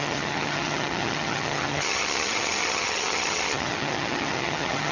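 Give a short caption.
Steady rush of water pouring out of culvert pipes into a stream.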